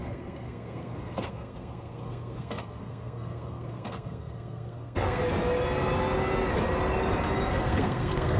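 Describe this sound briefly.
Fendt 939 Vario tractor and Claas Quadrant 5300 big square baler running while baling hay.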